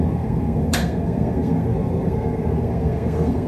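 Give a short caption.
Gas-fired melting furnace running with a steady low rumble, and a few sharp metal clinks as a steel tool is worked in the crucible of molten aluminum.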